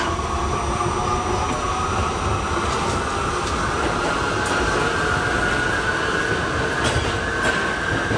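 R68 subway car's traction motors whining hard as the train accelerates: several tones climb together and level off near the end, a whine the uploader calls severe for this car. Underneath runs the low rumble of the wheels, with occasional sharp clicks from the rails.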